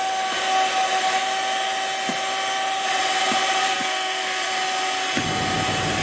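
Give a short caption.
Electric mixer running at a steady medium speed, its beaters whipping eggs in a glass bowl to the ribbon stage for a genoise sponge: a steady motor whine over a rushing hiss.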